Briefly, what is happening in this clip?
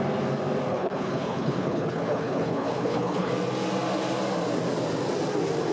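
A pack of IMCA stock cars' V8 engines running at race speed, a loud steady drone that swells and shifts in pitch as the cars pass.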